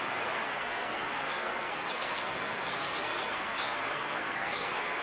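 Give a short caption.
Steady hiss of a trail camera's microphone with a constant thin high tone, and faint, scattered chirps of songbirds in the background.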